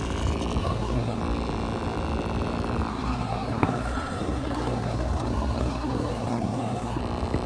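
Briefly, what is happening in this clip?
O.S. 15 LA two-stroke glow engine on a small balsa RC plane being run up: it rises in pitch in three steps from idle to a high, loud full-throttle whine.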